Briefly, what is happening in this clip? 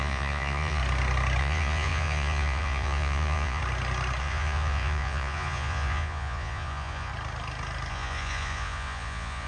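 Massey Ferguson 240 tractor's three-cylinder diesel engine running steadily as it pulls a cultivator and leveling plank across tilled soil.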